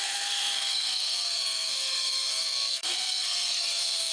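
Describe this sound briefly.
Electric angle grinder with a flap disc grinding a steel knife blank, its motor whine wavering up and down as the disc is pressed on and eased off.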